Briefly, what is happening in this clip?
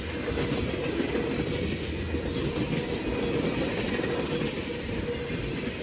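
Freight train of tank cars and covered hopper cars rolling past at close range: a steady heavy rumble of steel wheels on the rails, with a faint steady ringing tone over it.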